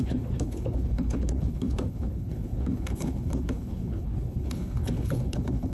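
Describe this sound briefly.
Typing on a computer keyboard: irregular runs of key clicks over a steady low hum.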